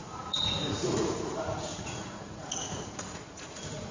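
A badminton racket striking a shuttlecock about half a second in: a sharp crack with a brief ringing ping from the strings, followed by two fainter hits near the end. A voice is heard in between.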